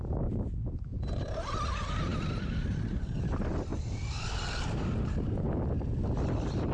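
Traxxas Maxx V2 RC monster truck driving: its brushless motor whine rises in pitch as it accelerates about one and a half seconds in, with tyre and ground noise, over heavy wind noise on the microphone. The sound drops off suddenly at the end.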